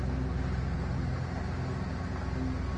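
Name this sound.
road roller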